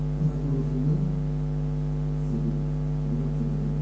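Steady electrical mains hum, a buzzy stack of constant tones with nothing else clearly above it.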